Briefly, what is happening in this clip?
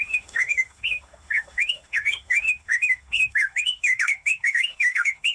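Yellow-vented bulbul (trucukan) singing.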